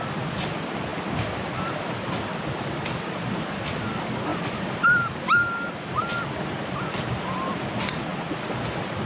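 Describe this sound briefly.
A puppy whimpering in short, high yelps.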